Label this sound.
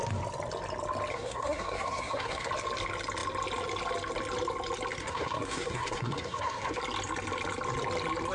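sink drain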